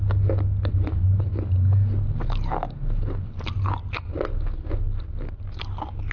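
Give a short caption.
Broken clay pieces being bitten and chewed close to the microphone: a rapid, irregular run of sharp crunches.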